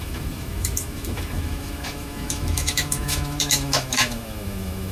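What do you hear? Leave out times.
Light clicks and small metal taps of hand tools and parts being handled while refitting a motorcycle's exhaust.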